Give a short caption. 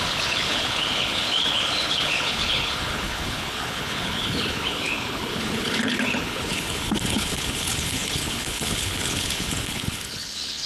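A steady rush of running water with two sharp knocks.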